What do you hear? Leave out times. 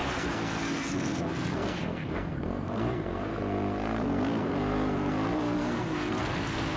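Motocross bike engines racing, revving up and dropping back over and over.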